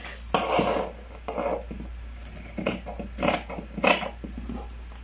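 Several short rustles of a paper sewing pattern being handled and turned, about five in all, fairly quiet.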